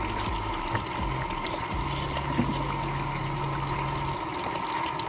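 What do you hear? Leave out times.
Tap water running into a metal bowl of green walnuts while a hand stirs and rinses them.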